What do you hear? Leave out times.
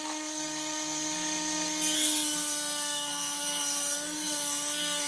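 Table saw on a combination woodworking machine running with a steady hum and cutting into a round log, the high hiss of the cut coming and going in four stretches as the log is fed, the hum dipping slightly under load.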